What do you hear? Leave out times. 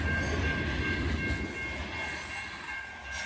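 Freight train of covered hopper cars rolling past.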